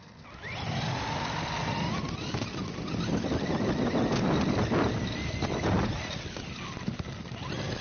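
Onboard sound of a Traxxas Slash Fox 4WD 1/10-scale RC short course truck driving fast over grass: a rush of wind and grass noise with the electric motor and drivetrain whining, the whine rising in pitch about half a second in. It eases off near the end.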